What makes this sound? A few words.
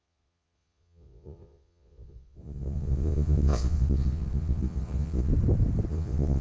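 shotgun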